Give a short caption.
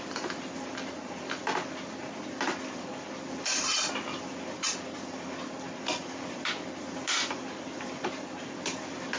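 A spatula scraping and tapping thick chilled spread out of a plastic bowl into a stainless steel Thermomix mixing bowl. Scattered clicks and knocks.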